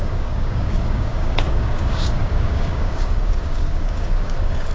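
Higer coach on the move: a steady low rumble of engine and road noise, with a few light clicks about one and a half to two seconds in.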